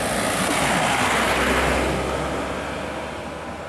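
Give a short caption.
Road vehicles driving past close by one after another, a pickup truck among them.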